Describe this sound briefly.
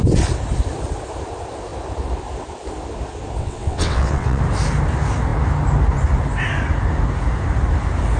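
Outdoor sound at the water's edge while a fishing rod is handled and cast.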